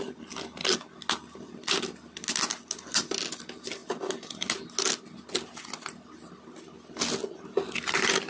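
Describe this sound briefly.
Die-cut 3D puzzle pieces being pressed out of their printed puzzle sheet: an irregular run of sharp snaps and small tearing sounds as the pieces break free.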